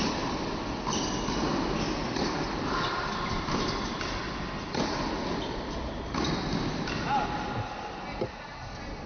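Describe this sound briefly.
Tennis balls struck by rackets in a doubles rally on an indoor court.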